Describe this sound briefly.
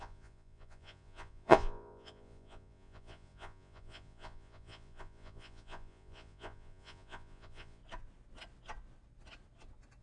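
Shop press forcing a wastegate bushing into an N54 turbine housing.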